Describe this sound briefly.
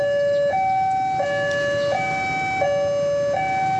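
Railway level-crossing warning alarm sounding a steady two-tone high-low signal that repeats evenly.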